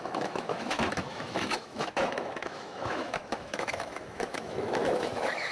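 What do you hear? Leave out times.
Skateboard wheels rolling on concrete with many sharp clacks of the board hitting the ground during tricks.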